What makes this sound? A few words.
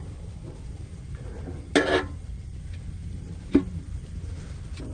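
spoon and pan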